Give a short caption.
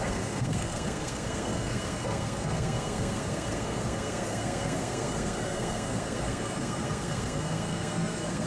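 New York City subway C train running through the tunnel: a steady rumble of wheels on rail with scattered clicks and knocks.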